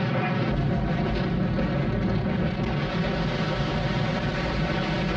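Steam locomotive working past: a steady, dense roar of exhaust and running gear, with a deeper rumble joining under a second in.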